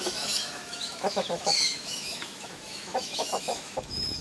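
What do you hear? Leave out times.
Aseel chickens clucking in runs of quick, short clucks.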